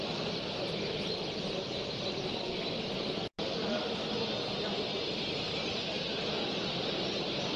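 Dense chorus of many caged canaries singing and chirping at once, a steady wash of high, overlapping twitters. The sound drops out for a moment about three seconds in.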